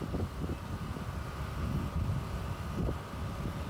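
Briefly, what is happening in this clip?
A vehicle moving along a town road: steady travelling noise with a dense, unsteady low rumble and a faint steady whine.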